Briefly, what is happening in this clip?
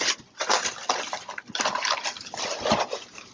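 Bubble wrap and white packing paper rustling and crinkling in repeated bursts as a parcel is unwrapped by hand.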